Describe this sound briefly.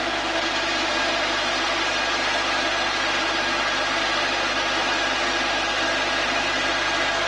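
Pneumatic rock drill running steadily as it bores a blast hole into the rock face, a loud, continuous hammering hiss of compressed air.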